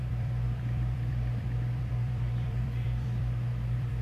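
A steady low hum, unchanging in pitch, with a faint hiss above it.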